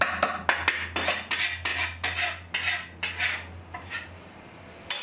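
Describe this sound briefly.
Metal skimmer scraping and tapping against the wall of a large plov kazan as the rice is worked, in a run of irregular sharp clinks.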